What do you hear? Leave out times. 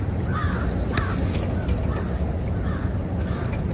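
Steady low rush of flowing creek water.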